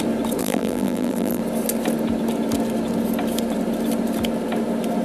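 A steady hum with a constant low tone. Light clicks and rustles of album paper and plastic sleeves are handled over it.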